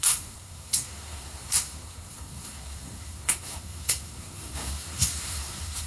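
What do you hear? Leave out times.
Wood fire crackling in a sauna stove.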